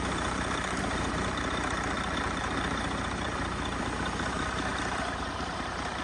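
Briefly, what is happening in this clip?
2013 Detroit Diesel DD13 12.8-litre inline-six diesel engine running steadily at idle on a test stand.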